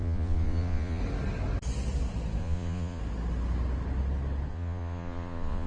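Street traffic with a heavy vehicle's engine rumbling low and steady. There is a brief dropout about two seconds in, followed by a short hiss.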